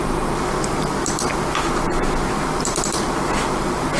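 A few faint computer keyboard keystrokes and clicks in two short clusters, about a second in and near the end, over a low steady room hum.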